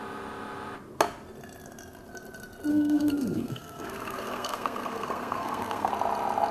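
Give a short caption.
Keurig K-Compact single-serve brewer dispensing hot chocolate into a stainless steel mug.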